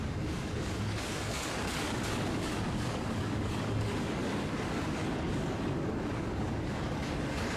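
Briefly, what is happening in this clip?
Train rolling past at close range: a steady rumble with wheel clatter over the rail joints.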